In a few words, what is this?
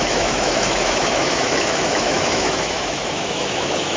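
stream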